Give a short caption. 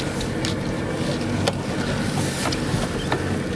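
Vehicle engine and tyre rumble heard from inside the cabin while driving on a rough unpaved desert track.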